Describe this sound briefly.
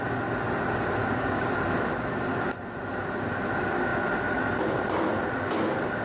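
Steady hum of furnace-room machinery carrying several constant tones; the level drops sharply several times and builds back up after each drop.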